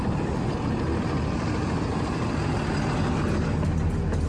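Diesel school bus engine idling with a steady low hum, growing louder about three and a half seconds in, with a few light knocks near the end.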